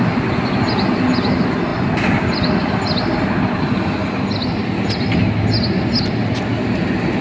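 A low, steady rumble, swelling slightly now and then, with short high chirps repeating about once or twice a second above it.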